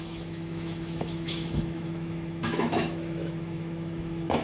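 Mouth noises of eating: chewing, then wet slurps as liquid is sipped straight from the rim of a plastic tub, the loudest slurp near the end.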